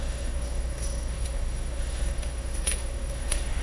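Light metallic clicks of steel nuts and washers being handled and slid onto a threaded steel rod by hand, a few separate ticks over a steady low hum.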